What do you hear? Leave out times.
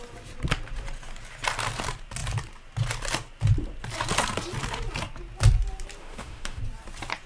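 Hockey card foil packs being handled and torn open.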